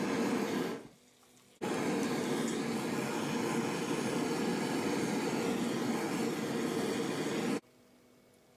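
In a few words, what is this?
blowtorch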